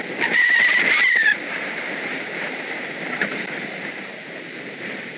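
Two harsh calls from a great blue heron at the nest, back to back about a second in, over a steady rustling.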